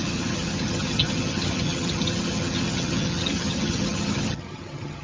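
Soaked soybeans deep-frying in a wok of hot oil: a steady sizzle with a low hum under it. The sound drops sharply near the end, leaving a quieter hiss.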